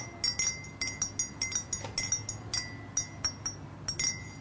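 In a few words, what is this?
spoon in mug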